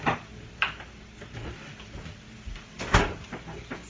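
A few scattered knocks and clunks of kitchen handling, the loudest about three seconds in.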